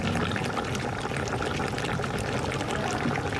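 Marinated chicken sizzling and bubbling in its own yogurt and meat juices in an open pot on a low flame, with no water added: a steady hiss with many small crackles.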